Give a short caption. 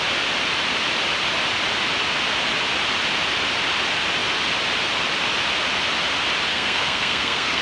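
Steady, even hiss of background room noise, with no distinct sounds standing out.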